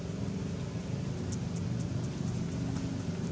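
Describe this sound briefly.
Steady low droning hum, engine-like.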